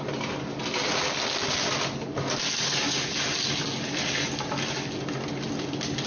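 Honey Bunches of Oats cereal poured from its box into a bowl: dry flakes and clusters rattling and rustling, starting about half a second in and loudest for the next two to three seconds before tapering off, over a steady low hum.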